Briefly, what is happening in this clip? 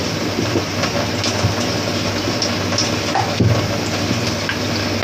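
Kitchen utensils knocking and clattering against a plate as puri dough is rolled out by hand.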